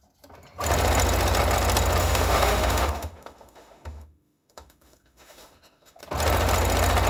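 Electric domestic sewing machine stitching bias binding onto clear plastic sheet, running in two spells of about two seconds each, with a quiet pause between them; the second spell starts near the end and is still running at the close.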